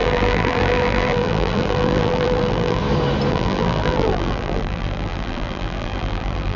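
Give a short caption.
Tractor engine driving a Strautmann Giga-Vitesse loader wagon's unloading gear as it discharges grass silage.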